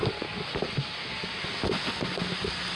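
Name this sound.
model train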